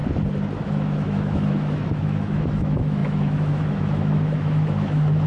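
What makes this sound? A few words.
boat engine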